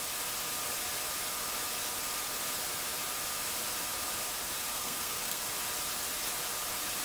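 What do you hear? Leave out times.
A shop tool running steadily, giving a continuous hiss with a steady whine.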